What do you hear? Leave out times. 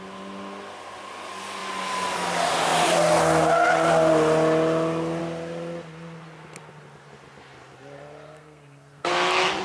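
Rally car engines at racing speed.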